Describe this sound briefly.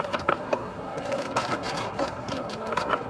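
Cabin noise inside an Iveco Urbanway city bus on the move.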